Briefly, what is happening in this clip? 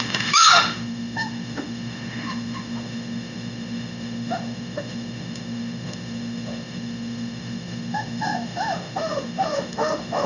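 A litter of young German shepherd puppies whimpering and squeaking: many short, high cries that rise and fall, coming in two long runs.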